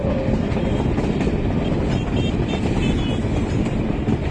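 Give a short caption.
Egyptian Railways passenger train running at speed, heard from an open carriage window: a loud steady rumble of wheels on rail.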